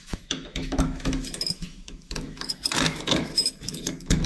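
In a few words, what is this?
clatter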